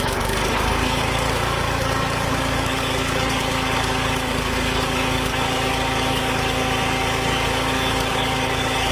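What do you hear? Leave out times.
The carbureted engine of an Oliver OC46 crawler loader idling steadily, freshly started.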